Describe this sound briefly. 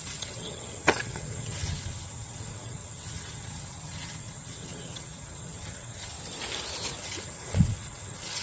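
Steady high-pitched chorus of insects singing in the garden.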